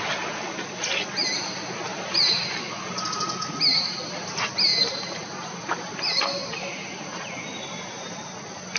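A bird gives short, high calls again and again, about one a second, over steady outdoor background noise, with a few sharp clicks between them.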